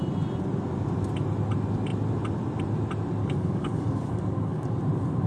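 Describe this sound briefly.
Steady road and tyre noise with engine hum from a Haval Jolion crossover being driven, heard from inside the car.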